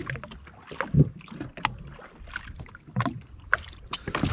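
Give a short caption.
Water slapping and splashing against the hull of a Sea-Doo personal watercraft, with irregular sharp knocks throughout.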